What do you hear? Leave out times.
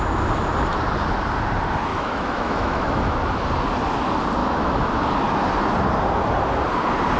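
Wind rush and road rumble from a Dualtron Thunder electric scooter riding at speed.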